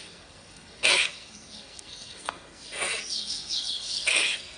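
Four short, noisy bursts a second or two apart, the second the loudest, from a goat feeding at a leaf held out to it by hand. Small birds chirp in the background.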